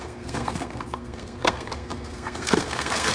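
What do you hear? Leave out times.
Crumpled kraft packing paper crinkling and rustling as it is pulled out of a cardboard shipping box, with irregular taps and clicks as small cardboard product boxes are handled.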